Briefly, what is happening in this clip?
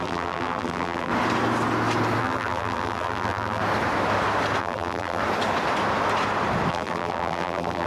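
Log-laden freight cars rolling past with steady wheel and rail clatter.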